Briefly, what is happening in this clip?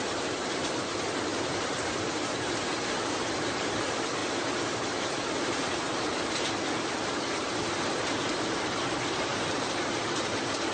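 Heavy rain falling on trees and ground: a loud, steady hiss that does not let up.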